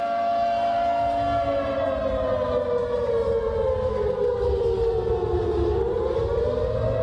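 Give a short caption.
Air-raid-style siren wailing on a steady pitch.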